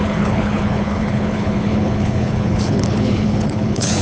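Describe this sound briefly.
Double-decker city bus running, heard from inside: a steady low engine drone with a constant hum.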